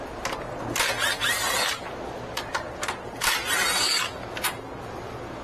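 Ratchet wrench and socket working on a fastener: sharp metal clicks and knocks with two rattling ratcheting spells of about a second each, the loudest clicks about a second in and about three and a half seconds in.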